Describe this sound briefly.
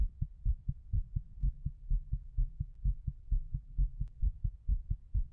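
A person's heartbeat picked up close, a fast, even run of low thumps.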